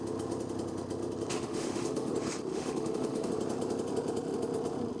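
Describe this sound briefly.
2005 KTM 200 EXC's single-cylinder two-stroke engine, converted to electric start: two short bursts on the starter.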